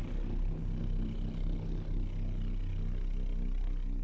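Loud, steady low drone with a deep hum, an eerie ambient soundtrack laid under an edited title card.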